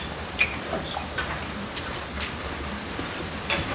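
Carom billiard balls rolling on the cloth, with a few faint sharp clicks about a second apart as the balls knock together.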